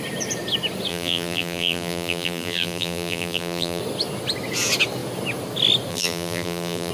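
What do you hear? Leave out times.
Long-tailed shrike calling: clusters of short, varied chirping notes that come again and again with short gaps between them, over a steady low background noise.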